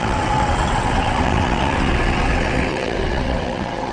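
Siemens Class 185 diesel multiple unit, two units coupled, running slowly past along the platform as it comes in to stop: diesel engines and wheels on the rails make a steady rumble with a few steady whining tones over it, easing a little near the end.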